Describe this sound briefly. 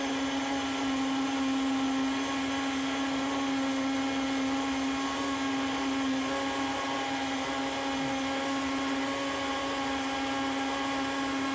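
Countertop blender running continuously, blending a fruit smoothie, its motor holding a steady pitch.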